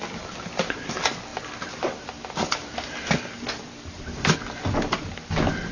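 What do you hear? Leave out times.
Handling noise and footsteps from someone moving around with a handheld camera.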